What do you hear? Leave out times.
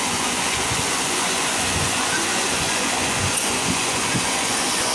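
Mumbai suburban electric local train running at speed, heard from its open doorway: a steady, loud rush of wheel and track noise with no let-up.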